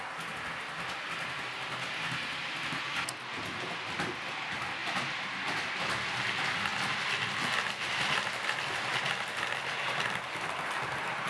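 OO gauge model trains running on the layout: a steady rolling rattle of small wheels on the track, a little louder in the second half as a train passes close by.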